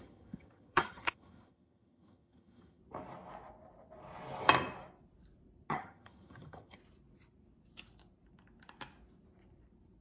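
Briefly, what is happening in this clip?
Plastic food-storage containers and their snap-on lids clicking and knocking against a countertop as they are opened, shut and set down, a dozen or more sharp knocks in a row. Later come two short rustles and a few lighter clicks.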